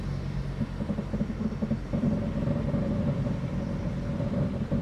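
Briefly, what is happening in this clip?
Car engine running steadily at low road speed with its exhaust broken and hanging off, a low even drone heard from inside the cabin.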